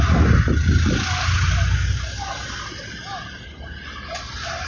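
Engine rumble and road noise heard from inside a moving vehicle: a heavy low rumble over the first two seconds that then eases, with a steady hiss of air and tyres throughout.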